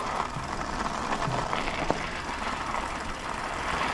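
E-bike riding over packed snow and ice: a steady noise of tyres rolling on the frozen surface and wind on the microphone, with a faint knock about two seconds in.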